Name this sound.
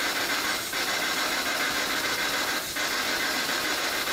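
spirit box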